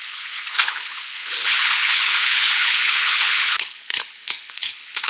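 Tent pitching on crushed gravel: a steady hiss for about two seconds, then several sharp clicks and knocks close together near the end.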